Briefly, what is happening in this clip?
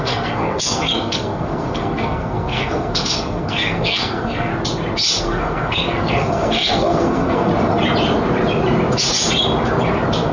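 Small birds chirping.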